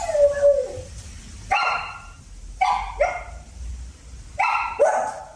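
A dog barking repeatedly up at a cat perched out of reach: a drawn-out falling bark at the start, then sharper barks, singly and in pairs, each dropping in pitch.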